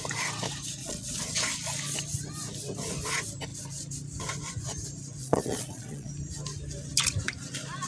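Kitchen knife slicing soft seafood flesh on a wooden board: a string of light taps as the blade meets the wood, with a louder knock about five seconds in.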